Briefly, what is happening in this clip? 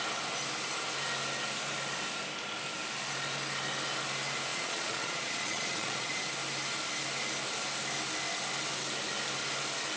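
Homemade belt sander driven by a sewing-machine motor, running steadily with a steel knife blade held against the abrasive belt.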